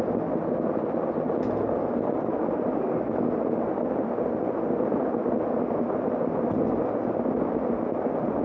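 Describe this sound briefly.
Heavy rain falling steadily, heard from inside a room, with a few faint ticks of single drops here and there.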